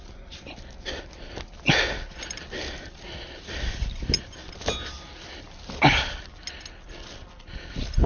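A man breathing hard in short separate breaths while brush rustles and crunches under his movements, over a low wind rumble on the microphone.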